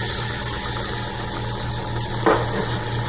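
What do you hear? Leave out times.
Water poured into a pan of hot fried masala, hissing and bubbling as it hits the hot oil.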